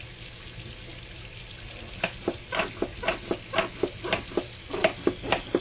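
Stiff dish brush scrubbing wet G-scale model railway track in soapy water, in short rhythmic strokes about two or three a second, starting about two seconds in.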